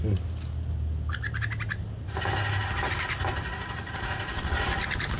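Baby sun conure making rapid begging calls while being syringe-fed: a quick run of chirps about a second in, then a longer stretch of raspy, pulsing chatter as it gulps the formula.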